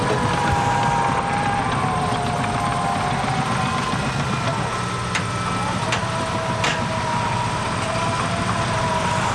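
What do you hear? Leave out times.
Cat D6K2 bulldozer working: a steady diesel engine drone under a whine that slowly rises and falls in pitch.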